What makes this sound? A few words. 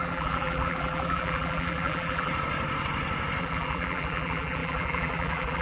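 tractor engine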